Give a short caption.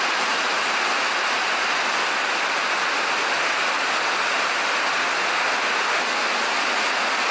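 Steady, even rain noise with no breaks.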